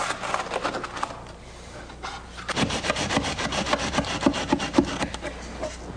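Trowel scraping and smoothing wet deck mud, a sand-and-cement mortar bed, in a series of short rasping strokes. The strokes pause briefly about one and a half seconds in, then come in a quicker run.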